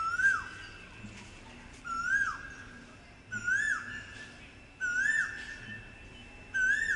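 A bird calling over and over, five whistled calls about a second and a half apart, each a quick upward flick and dip that runs into a short held note.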